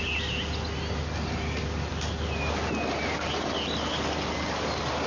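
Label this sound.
bird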